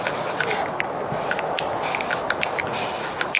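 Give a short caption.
Molotow Speedflow marker's felt nib dragging and squeaking across a smooth wall panel as a tag is written.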